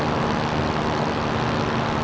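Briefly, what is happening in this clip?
CGS Hawk ultralight's engine and propeller running at steady power, an even drone that holds one pitch, under a thick rush of wind noise.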